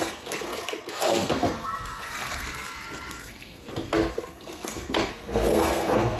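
Water swishing in a plastic spin-mop bucket, with a few sharp knocks of the bucket and mop being handled.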